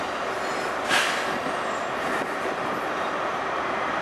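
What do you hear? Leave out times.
Great Western Railway HST (InterCity 125) passing slowly along the platform: Mark 3 coaches rumbling and clicking over the rails.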